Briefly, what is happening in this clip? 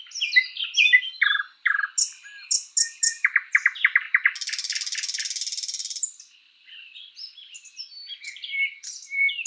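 Thrush nightingale (sprosser) singing: loud phrases of fast repeated clicking notes and rattles, some with buzzy high stretches, broken by short pauses between phrases.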